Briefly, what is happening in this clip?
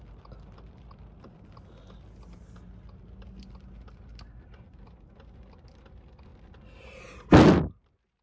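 Light rain ticking on a parked car's windshield and body, many small scattered taps over a quiet hiss.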